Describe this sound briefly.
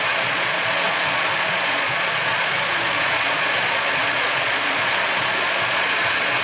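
Steady, loud rushing hiss of blown air.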